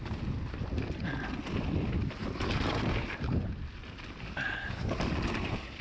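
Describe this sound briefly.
Mountain bike descending a rough dirt forest trail: wind rumbling on the microphone, tyres rolling over dirt and roots, and frequent knocks and rattles from the bike as it hits bumps.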